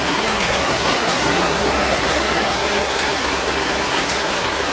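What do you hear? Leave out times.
Steady rain falling.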